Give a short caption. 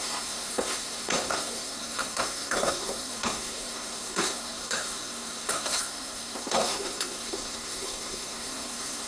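Bacon and thinly sliced chicken breast sizzling steadily on a flattop griddle.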